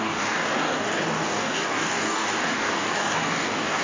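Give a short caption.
Steady din of an ice hockey game in an indoor rink: skates and sticks on the ice with the crowd and arena echo blending into one continuous loud wash of noise.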